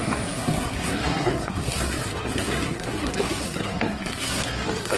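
Steady wind rumble on the microphone over water lapping against a kayak hull, with a few faint, scattered clicks.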